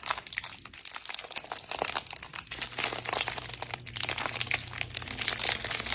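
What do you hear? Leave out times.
Slime being squeezed and stretched by hand: dense crackling and clicking from a slime packed with small plastic beads.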